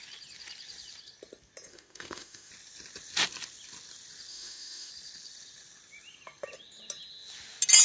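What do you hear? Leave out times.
Metal pot and lid of a camping cookset handled on a stove stand.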